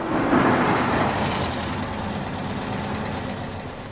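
A car's engine running, swelling about half a second in and then slowly fading.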